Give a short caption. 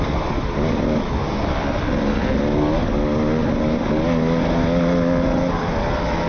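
Off-road dirt bike engine ridden hard on a rough trail, its revs rising and falling over and over with the throttle.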